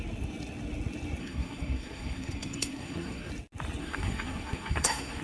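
Pot of broth with thick rice noodles boiling: a steady low bubbling rumble with scattered small pops and ticks. The sound cuts out for a moment about two-thirds of the way through.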